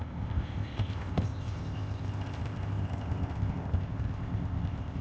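Steady low rumble, with a couple of faint ticks about a second in.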